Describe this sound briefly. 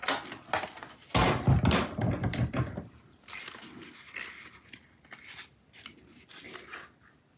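Cardstock being handled, folded and pressed together by hand, in short scattered rustles, scrapes and sharp taps.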